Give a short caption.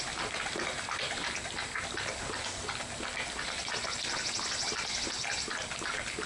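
A dog licking and lapping at a plastic soda bottle: a run of irregular small clicks and taps.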